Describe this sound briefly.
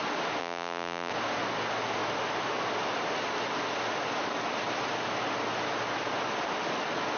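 Heavy downpour of rain.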